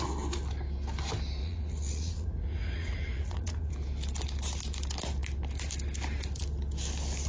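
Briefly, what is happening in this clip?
Foil trading-card pack wrapper crinkling and being torn open.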